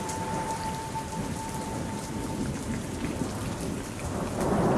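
Heavy rain pouring down as a dense, steady hiss, with a low rumble of thunder swelling near the end. A single steady tone is held underneath throughout.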